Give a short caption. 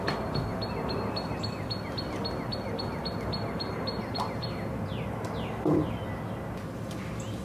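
Backyard birds calling.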